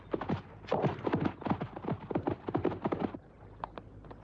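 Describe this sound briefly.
Hoofbeats of a ridden horse.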